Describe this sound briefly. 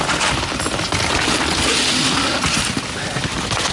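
Mountain bike rolling down a rocky dirt trail.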